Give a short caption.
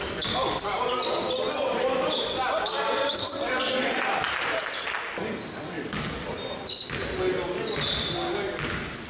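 A basketball bouncing as it is dribbled on a gym's hardwood court, with short high-pitched sneaker squeaks on the floor scattered throughout.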